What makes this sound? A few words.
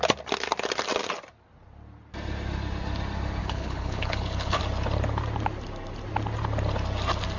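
rubber chicken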